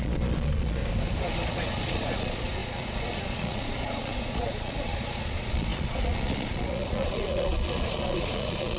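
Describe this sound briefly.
An engine running steadily at idle, under indistinct voices of the rescue crew.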